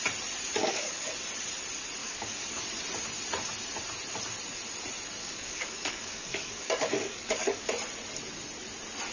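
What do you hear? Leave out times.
Marinated chicken pieces frying in butter and oil in a kadai, with a steady sizzle.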